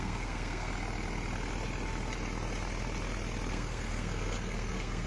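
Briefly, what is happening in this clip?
Sonalika Tiger DI 55 tractor's diesel engine running steadily under heavy load, mixed with the running of the straw reaper it drives. The tractor is slightly overloaded.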